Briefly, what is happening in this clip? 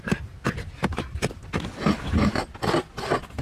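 A hand digging tool striking and scraping into hard, dry earth, over and over, with many sharp knocks and crumbling clods of dirt.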